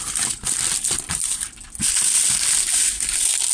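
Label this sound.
plastic film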